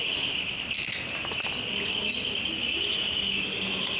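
A kitchen knife and fingers working an okra pod over a steel plate, giving a few small sharp clicks about a second in and again shortly after. Under them runs a faint, steady, high-pitched chirring.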